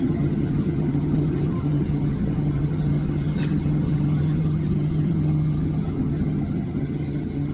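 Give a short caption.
Boeing 737-800 jet airliner giving a steady low rumble.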